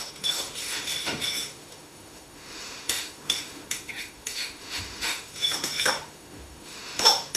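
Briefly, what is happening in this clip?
Metal spoon stirring noodles in a bowl, with irregular clinks and scrapes against the bowl's side as the thick, sticky seasoning paste is mixed through.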